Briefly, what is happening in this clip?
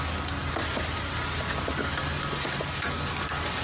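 Scattered light clicks and taps of small parts and tools being handled during work on a car, over a steady low hum.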